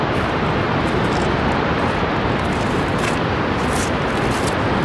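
Steady, even rush of the Vøringsfossen waterfall falling into its gorge.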